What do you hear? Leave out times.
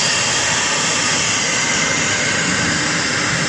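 CNC router spindle running at high speed while its V-bit engraves line work into a wooden board: a steady, high-pitched whine mixed with the hiss of cutting.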